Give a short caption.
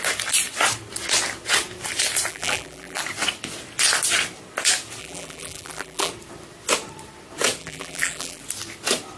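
Glossy slime being squeezed and kneaded by hand, giving a run of sticky clicks and pops as trapped air is pressed out.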